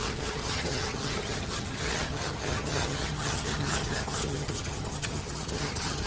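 Whiteboard eraser rubbed back and forth across a whiteboard, a run of quick scrubbing strokes as the marker writing is wiped off.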